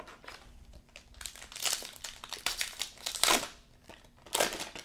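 Trading-card pack wrapper crinkling as it is handled, opened and crumpled by hand, in irregular rustling bursts, loudest about two, three and a half and four and a half seconds in.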